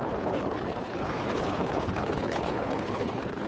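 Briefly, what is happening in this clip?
Wind buffeting the microphone of a moving bike, over a steady drone of vehicle and road noise.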